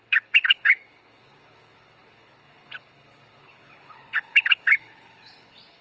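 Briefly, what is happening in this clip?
Stripe-throated bulbul singing.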